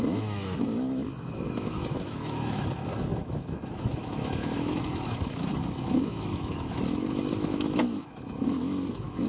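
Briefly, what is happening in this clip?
KTM enduro dirt bike engine heard from on the bike, its note rising and falling with the throttle on a rough trail. Scattered knocks and clatter come through as the bike rides over rocks and roots.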